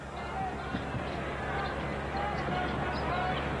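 A basketball being dribbled on a hardwood court, with a few short knocks, over the steady murmur of an arena crowd.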